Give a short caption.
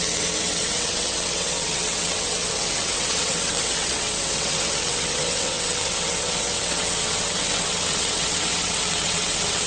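Pressure washer engine running steadily, with the hiss of high-pressure water jets from a rotary surface cleaner spinning over wet concrete.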